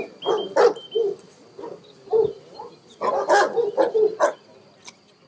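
German shepherd dog barking, a run of short barks with a cluster of them a little past halfway.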